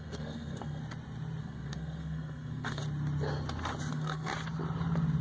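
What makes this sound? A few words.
paper pages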